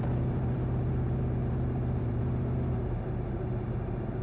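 Square-body Chevy pickup engine and exhaust heard loudly from inside the cab while driving, a steady low drone; about two and a half seconds in its note changes, as with a shift or a change of throttle.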